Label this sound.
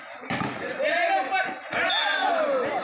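volleyball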